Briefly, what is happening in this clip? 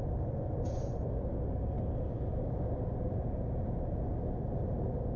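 Steady drone of a loaded DAF XF 106 tractor unit cruising on the motorway, its 10.8-litre diesel engine and tyre and road noise heard from inside the cab.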